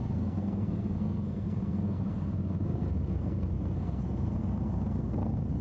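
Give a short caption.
Sport motorcycle engine running in slow traffic. Its pitch steps down as the bike slows.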